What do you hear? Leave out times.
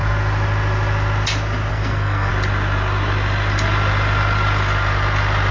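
Construction-site work noise.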